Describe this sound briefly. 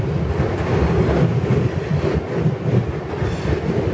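Freight cars rolling past at close range: a steady rumble of steel wheels on rail, with repeated clicks over rail joints and a few brief high squeals.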